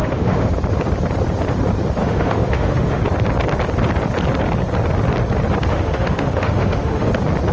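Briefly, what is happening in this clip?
Wind buffeting the microphone over the steady drone of a towboat's engine and the rush of its wake while the boat runs at speed.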